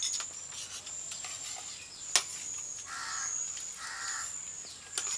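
A crow cawing twice, two harsh calls of about half a second each a little past halfway, over a steady high thin whine. A single sharp click comes about two and a half seconds in.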